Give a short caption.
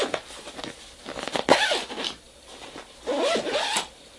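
Handling noises of a rifle and a soft gun case: scattered sharp clicks and knocks.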